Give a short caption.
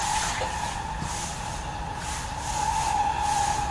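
A siren.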